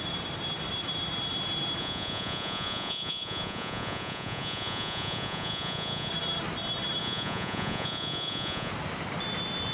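Fast, turbulent floodwater rushing and churning, a loud steady rush of noise. A high-pitched steady tone sounds on and off over it, and the sound briefly drops out twice, a little over two and a half seconds in and near the end.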